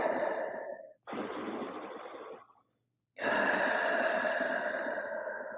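A person breathing slowly and deeply in a paced breathing exercise: three long, unvoiced breaths with short pauses between, the last the longest and loudest, slowly fading out.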